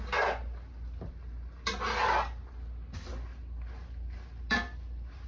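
Metal spatula scraping and stirring ground meat in a cast iron skillet, in about six separate scrapes.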